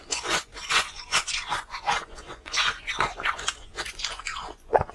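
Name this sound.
ice eating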